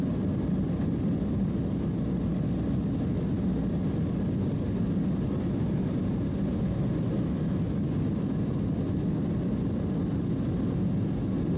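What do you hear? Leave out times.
Steady cabin noise of an Embraer E175 jet in flight: an even rush of airflow and engine hum, heaviest in the low range, with a faint steady tone running through it.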